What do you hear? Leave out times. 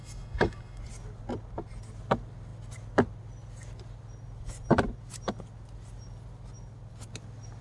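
A toothed saw blade scraping soil and skin off a freshly dug yacon root: a series of short, irregular scrapes and clicks.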